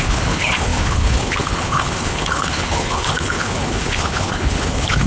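An insect chewing, heard very close: irregular small crunching clicks from its mouthparts over a low rumble, with a low thud about five seconds in.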